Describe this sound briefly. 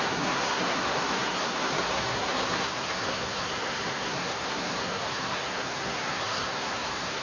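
Mountain stream rushing steadily over rocks.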